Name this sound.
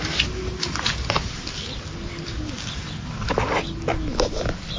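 dove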